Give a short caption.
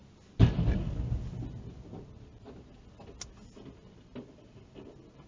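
Car cabin sound picked up by the dashcam's own microphone while the car is stopped in traffic: a low, steady hum.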